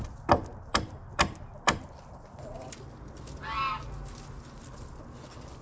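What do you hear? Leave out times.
Hammering.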